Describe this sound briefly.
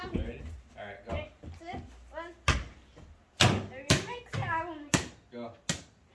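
A basketball bouncing on a concrete patio: many sharp bounces at an uneven pace, with voices in between.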